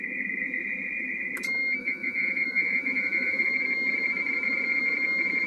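RTTY radioteletype tones from a Yaesu transceiver's speaker on the 17 m band. First comes a received two-tone data warble with static. About one and a half seconds in, a click marks the rig switching to transmit, and a cleaner, steadier RTTY tone follows as it sends its own reply.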